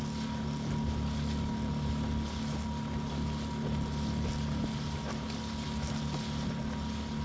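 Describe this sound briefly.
Small fishing boat's motor running steadily under way across choppy water, with wind buffeting the microphone.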